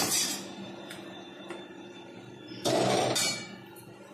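Metal kitchen utensils knocking and clattering: a short clink at the start, then a louder knock with a brief rattle about three seconds in, as a metal pan and spatula are handled.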